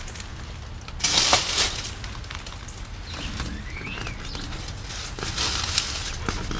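Pipe wrap tape being pulled and wrapped by hand around foam pipe insulation on an air conditioner line. The tape crackles and rustles, loudest in a burst about a second in and again near the end.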